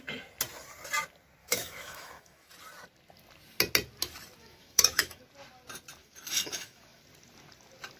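A metal spatula stirring a thick chicken gravy in a metal kadai: irregular scrapes and clanks of the spatula against the pan, the loudest a cluster about four to five seconds in.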